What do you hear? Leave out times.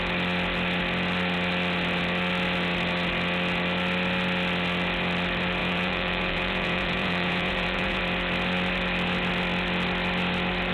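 RC model airplane's engine running steadily at a constant high pitch in flight, close to the microphone, with wind rush from the airflow.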